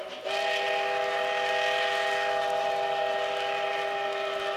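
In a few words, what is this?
steam whistle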